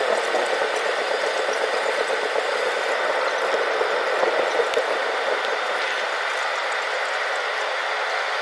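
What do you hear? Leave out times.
Airbus A321 jet engines and cabin noise heard from inside the cabin while the plane taxis: a steady hum and rush with light rattles.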